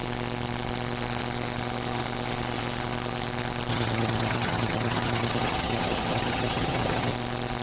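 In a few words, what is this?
lathe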